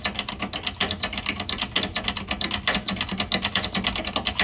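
Push-button speaker selector switches of a Sony STR-D311 receiver clicking as they are pressed in and out rapidly, about ten clicks a second, to work contact cleaner through their contacts.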